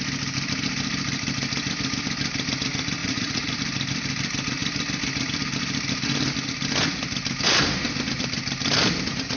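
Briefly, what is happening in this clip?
Ducati 1198SP's 1198 cc L-twin running steadily at idle through a Termignoni carbon slip-on exhaust.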